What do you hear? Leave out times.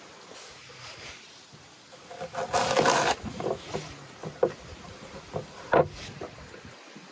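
A large kitchen knife cutting through a raw quince.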